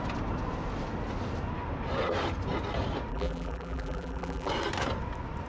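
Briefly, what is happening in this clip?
Terracotta roof tiles clacking and knocking against each other as they are lifted off a stack in a pickup truck bed.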